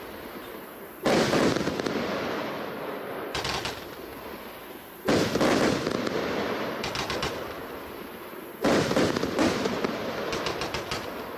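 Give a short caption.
A 20 mm, 50-shot consumer firework cake firing mine-to-salute shots.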